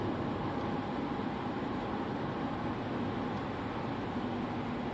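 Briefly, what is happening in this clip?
Steady cabin noise inside a moving Volkswagen Jetta Hybrid: road and tyre rumble with the climate-control air blower running, while the hybrid powertrain stays quiet.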